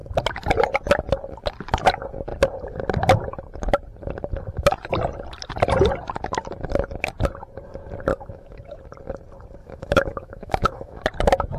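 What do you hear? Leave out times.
Muffled underwater water noise: sloshing and gurgling with irregular knocks and clicks, over a faint steady hum.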